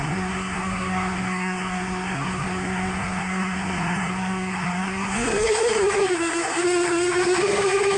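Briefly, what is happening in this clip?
QAV210 quadcopter's brushless motors and propellers start suddenly and hum steadily at idle while the quad sits on the grass.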